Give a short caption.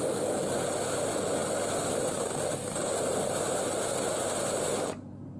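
Steam hissing out of an Instant Pot Duo Evo Plus lid as the pressure cooker heats up toward pressure.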